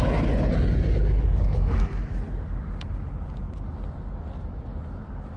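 Road vehicle rumble, loud for about the first two seconds and then dropping to a quieter steady low rumble, with a few faint clicks.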